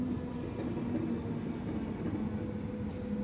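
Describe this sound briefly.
Electric passenger train pulling into the platform and braking.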